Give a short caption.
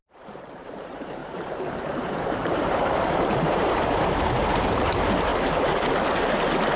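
Shallow creek water running over rocks, a steady rushing flow.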